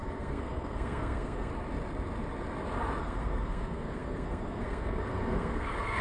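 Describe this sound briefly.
Steady road and engine rumble inside a moving car.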